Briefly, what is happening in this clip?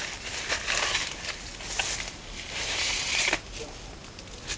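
Irregular rustling and scraping in a few bursts.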